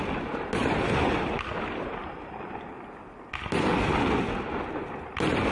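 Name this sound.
firework cake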